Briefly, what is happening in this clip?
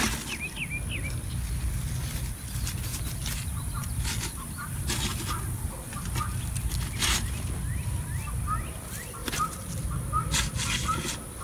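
Farm poultry calling in the background, with many short, repeated calls. Under them run a steady high-pitched hum and a low wind rumble.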